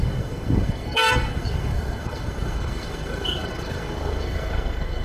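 A single short, loud horn toot about a second in, with a fainter brief toot near the end, over a steady low outdoor rumble.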